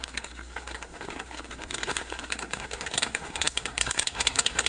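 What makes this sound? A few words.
plastic bag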